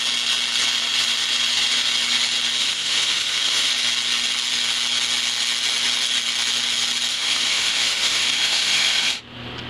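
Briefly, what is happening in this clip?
Flux-cored arc welding with .035 NR-211 self-shielded wire on a 240 V wire-feed welder, laying a root pass in a beveled steel V-groove over a backing strip.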